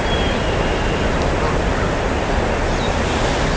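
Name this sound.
outdoor ambience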